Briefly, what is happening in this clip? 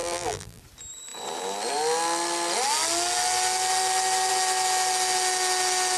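Electric drill running slowly with a 1.5 mm bit, boring a pilot hole into a toy figure's plastic ankle.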